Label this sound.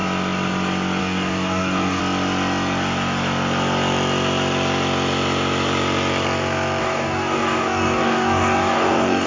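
motor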